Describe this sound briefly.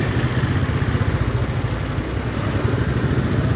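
Motorcycle engine running at low speed in dense city traffic: a steady low rumble with road noise.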